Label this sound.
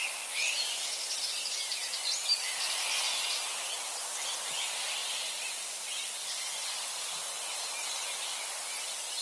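bird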